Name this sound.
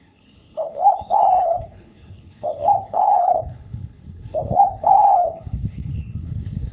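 dove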